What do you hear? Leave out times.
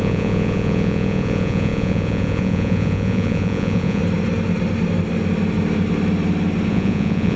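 Turbocharged 2006 Harley-Davidson V-Rod (VRSCSE2) liquid-cooled V-twin running on a chassis dyno.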